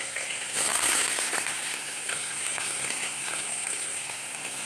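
Paneer cubes sizzling as they fry in hot refined oil in a frying pan. A steady hiss runs throughout, with a burst of crackles about a second in that then eases back to a gentler sizzle.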